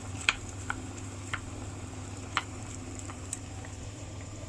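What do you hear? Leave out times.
Flat noodles cooking in a pot of simmering broth, with scattered small pops and clicks over a steady low hum.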